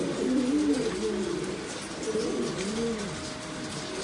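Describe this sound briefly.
Buchón Gaditano pouter pigeons cooing: a steady, continuous run of repeated rising-and-falling coos.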